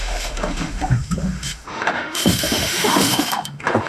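Water sloshing and splashing, with the clicking, whirring mechanism of a spinning reel as a hooked golden trevally pulls against the rod. A steadier hiss starts and stops abruptly in the middle.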